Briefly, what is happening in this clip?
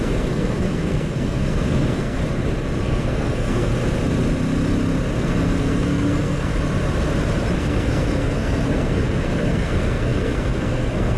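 Kawasaki Z650 parallel-twin motorcycle engine riding at speed, its revs rising in short pulls a few times, under a heavy rush of wind on the microphone.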